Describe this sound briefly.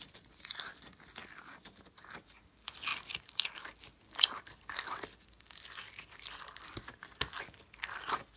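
Glossy glitter slime being pulled from a plastic tray and squeezed in the hand, making many short sticky clicks and squelches.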